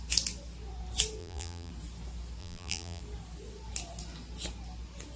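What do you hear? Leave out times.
Small scissors snipping a dog's paw fur.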